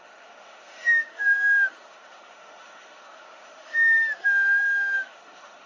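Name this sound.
whistling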